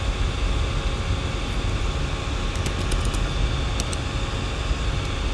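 Steady low rumbling background noise with a few faint, scattered keyboard keystroke clicks as a command is typed.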